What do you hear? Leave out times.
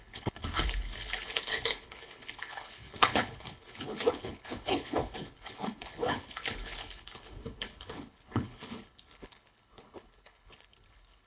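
A blunt pocket knife sawing and scraping at plastic wrap and packing tape on a cardboard box, with irregular scratches, crinkles and small knocks.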